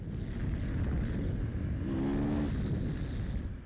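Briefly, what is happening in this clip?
Dirt bike engine running while riding on sand trails, mostly at a steady throttle.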